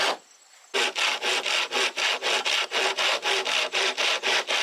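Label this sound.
hand saw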